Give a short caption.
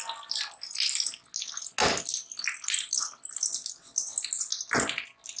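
Beaten eggs sizzling and crackling in a nonstick frying pan while a silicone spatula pushes and scrambles them.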